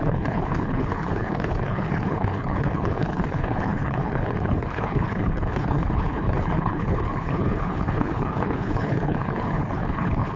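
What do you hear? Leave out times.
Battery-powered RC car driving over asphalt with the microphone riding on it: a loud, steady rumble of tyres and drivetrain with a faint electric motor whine.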